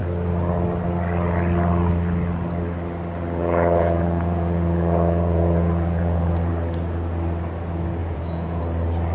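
A steady engine drone with a constant low hum, swelling slightly a couple of times. Short high chirps, like birds, come in near the end.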